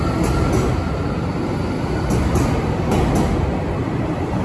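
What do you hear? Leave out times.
Electric multiple-unit commuter train running past close by: a steady rumble of wheels on rail, with pairs of clicks as the wheels cross rail joints.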